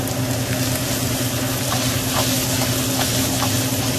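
Diced onion, celery and carrot sizzling in hot vegetable oil in a frying pan, with a few faint crackles, over a steady low hum.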